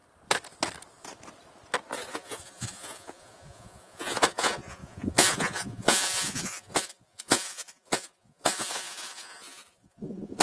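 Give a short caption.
Heavy DC arcing where a copper rod, fed by four lead-acid batteries in series (about 48 V), shorts across a laptop's circuit board and metal chassis.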